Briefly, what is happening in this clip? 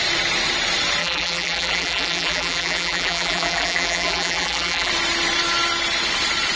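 Vertical band sawmill running, its blade sawing through teak in a steady, even noise.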